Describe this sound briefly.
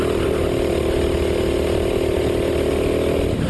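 Racing kart engine running hard, heard from the kart's onboard camera, its pitch dipping and rising gently through the bends.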